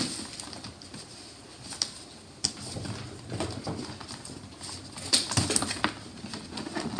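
Shiny wrapping paper rustling and crinkling, with scattered small clicks, as a gift is picked at and pulled open by hand. The rustling gets a little louder about two-thirds of the way through.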